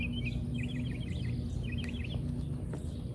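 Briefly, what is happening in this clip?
Birds chirping in runs of quick, repeated calls over a steady low background hum.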